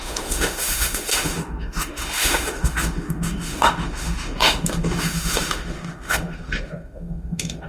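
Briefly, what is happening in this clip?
Box cutter slicing through packing tape on a cardboard shipping box: scattered scraping, tearing and rustling, broken by a few sharp clicks.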